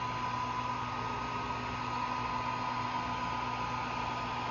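Swiitol 18 W diode laser engraver at work: the steady airy whir of its air-assist pump and head fan, with a thin steady whine over it.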